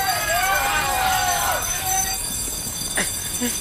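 An electric fire alarm bell ringing steadily, under people's voices in drawn-out, pitch-bending calls for the first two seconds. A sharp click comes about three seconds in.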